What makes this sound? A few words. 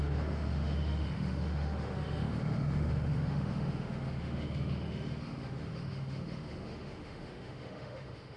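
traffic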